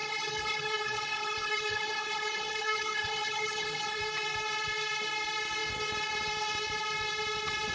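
A horn sounding one long, steady, loud note that starts suddenly, over a low rumble.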